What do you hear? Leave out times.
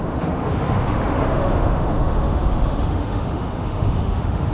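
Steady low rumbling road and wind noise from traffic.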